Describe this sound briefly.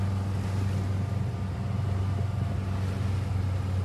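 Motorboat engine running at a steady low pitch, with wind and water noise against the hull.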